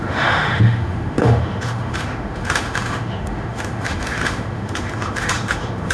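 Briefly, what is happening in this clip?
Scattered small plastic clicks and taps from a 3x3 speedcube and a Stackmat timer being handled on a desk.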